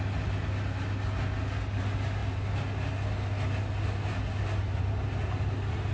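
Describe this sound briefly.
Steady low hum with an even rushing noise over it, unbroken throughout.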